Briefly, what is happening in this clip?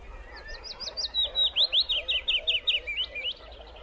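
Wood warbler singing.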